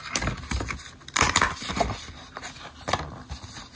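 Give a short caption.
Die-cut cardstock sheet being handled and its pieces pressed out by hand: stiff paper rustling, with short tearing sounds and many irregular sharp snaps.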